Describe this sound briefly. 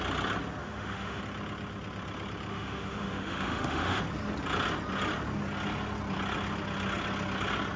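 Tractor's diesel engine running steadily.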